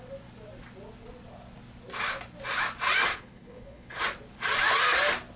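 Cordless drill boring holes in an LED light tube, run in a string of short bursts from about one and a half seconds in, the longest lasting just under a second near the end.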